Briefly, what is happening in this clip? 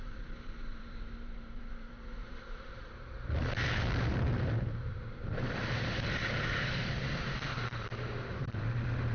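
Small plane's engine and propeller droning through the open jump door.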